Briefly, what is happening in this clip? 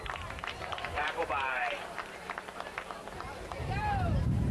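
People shouting and calling out indistinctly beside a football field, high-pitched voices rising and falling, with scattered sharp clicks.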